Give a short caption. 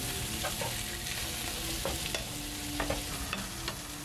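Food frying in a pan: sliced mushrooms sizzling while being stirred with a wooden spatula, with light scrapes and clicks.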